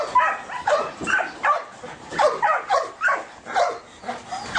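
Belgian Malinois giving a rapid string of short, high-pitched yelping barks, two or three a second, frantic with excitement for the ball held just out of reach.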